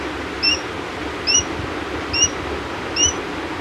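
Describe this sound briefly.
Baby quail chick peeping.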